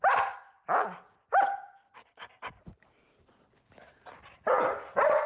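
Norwegian Elkhound barking in play: three sharp, short barks in the first two seconds, then three more in quick succession near the end.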